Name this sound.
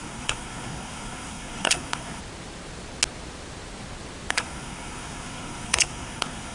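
clicks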